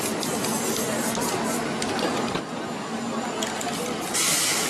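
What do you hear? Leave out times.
Aerosol spray paint can hissing in bursts as paint is sprayed onto a canvas.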